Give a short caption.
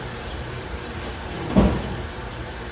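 Clothes being loaded into a top-loading washing machine.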